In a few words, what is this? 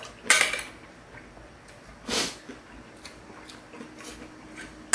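utensil on bowl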